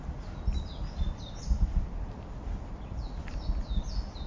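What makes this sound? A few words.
birds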